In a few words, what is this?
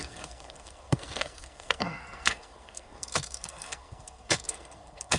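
pick-hoe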